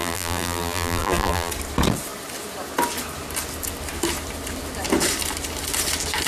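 Two sharp knocks, then a heavy thud of a car door shutting about two seconds in; a few light clicks and taps follow inside the car cabin.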